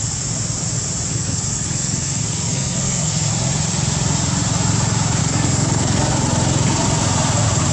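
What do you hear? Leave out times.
Steady high-pitched drone of insects.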